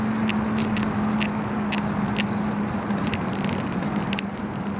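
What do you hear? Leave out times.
Wind and road noise from a moving bicycle.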